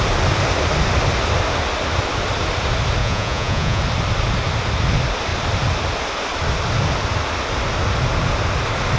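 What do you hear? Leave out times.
Small ocean waves breaking and washing up a sand beach.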